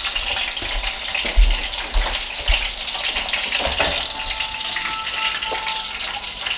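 Breaded brook trout frying in oil, a steady sizzle. A few low bumps about one and a half to two and a half seconds in.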